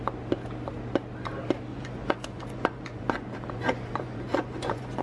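Metal thermostat housing of a BMW E46 M3 engine being twisted and wiggled loose by hand, giving a string of irregular light clicks and knocks, over a steady low hum.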